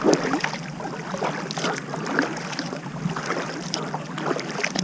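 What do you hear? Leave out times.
Kayak paddle blades dipping and splashing in calm water in a steady stroke rhythm, with the hull's bow wave swishing and dripping between strokes.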